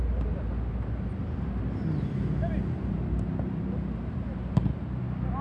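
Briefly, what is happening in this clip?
Footballers shouting to each other over a steady low rumble.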